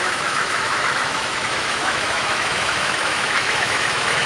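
Engines of slow-moving parade vehicles idling and running steadily at low speed.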